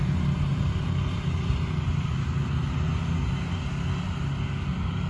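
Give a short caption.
Off-road vehicle engines running with a steady low rumble.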